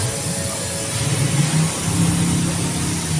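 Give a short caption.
Water spraying from a hose onto a car's body over a steady mechanical hum.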